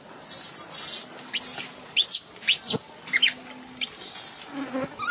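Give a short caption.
Newborn macaque crying.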